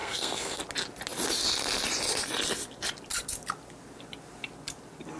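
Raw blue crab being bitten and chewed: the shell cracks and crunches between the teeth in a string of sharp clicks, the loudest crack about three seconds in.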